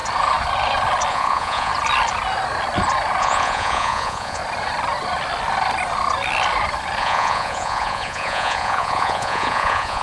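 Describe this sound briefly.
Dense chorus of many wetland animals calling at once from the flooded marsh, their calls overlapping into one steady din.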